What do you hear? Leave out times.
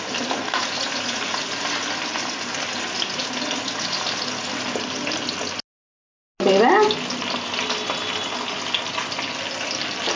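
Chopped onions and green chillies frying in hot oil in a kadai, a steady crackling sizzle.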